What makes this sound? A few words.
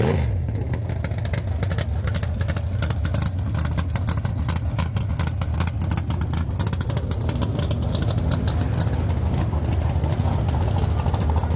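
race car engine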